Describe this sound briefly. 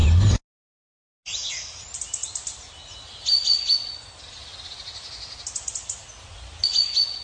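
Small birds chirping over steady outdoor background noise.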